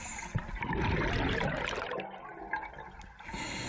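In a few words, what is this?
air bubbles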